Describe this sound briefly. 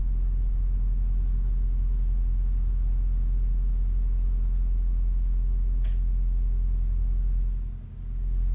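Steady low rumble of a New Routemaster double-decker bus heard from inside on the upper deck as it drives in traffic.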